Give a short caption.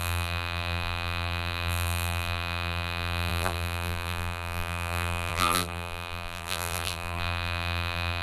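Steady whir of workbench soldering equipment with a thin high whine.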